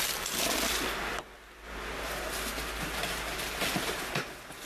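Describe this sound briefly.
Handling noise: rustling with scattered sharp clicks and knocks.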